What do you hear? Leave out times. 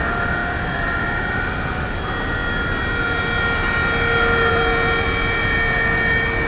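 Nine Eagles Solo Pro 270a electric RC helicopter in flight.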